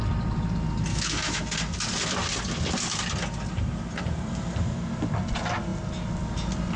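JCB 3DX backhoe loader's diesel engine running steadily, while a bucketload of soil and stones clatters down into the tractor trolley from about a half to three seconds in. There is another short crunch of stones near six seconds.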